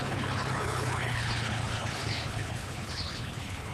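A small motorbike engine running close by, swelling louder about a second in and then easing off, over street noise. A faint high chirp repeats about twice a second.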